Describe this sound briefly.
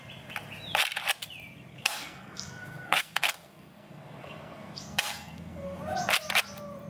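Toy 1911-style pistol being loaded and fired. Small clicks come first as cartridges are pressed into its magazine.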